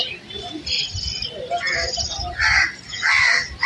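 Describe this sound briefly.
Outdoor birdsong: chirps and rapid trills from several birds.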